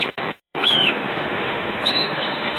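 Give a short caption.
Short, high bird chirps: many brief downward-slurred notes that come irregularly and at times in quick clusters, over a steady background hiss.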